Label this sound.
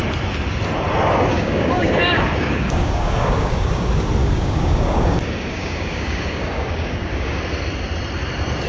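wind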